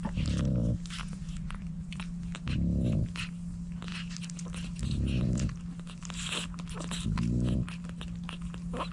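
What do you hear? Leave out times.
Newborn French bulldog puppies suckling at their mother's teats: quick, wet smacking clicks.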